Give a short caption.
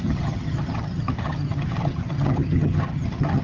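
Hoofbeats of a horse cantering on a sand arena, a steady run of short thuds.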